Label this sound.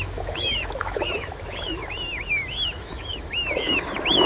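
waterfowl chick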